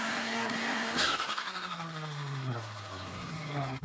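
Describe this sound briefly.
A VW Golf R MK7's turbocharged 2.0-litre four-cylinder engine, with a hybrid turbo, catless downpipe and resonator delete, being run through repeated revving pulls on a hub dyno.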